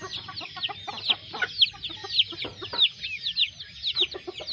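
A group of young jungle-fowl × village-chicken cross chicks peeping without pause: many short, high, falling peeps overlapping, several a second.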